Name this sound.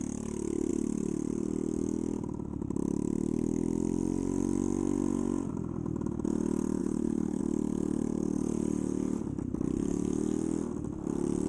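scooter engine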